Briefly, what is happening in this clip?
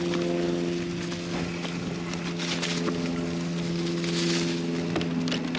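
Mountain bike riding fast down a dirt trail: a steady pitched buzz, typical of the rear hub freewheeling while coasting, that drifts slightly in pitch with speed, under scattered knocks and rattles from the bike over the ground, with wind on the microphone.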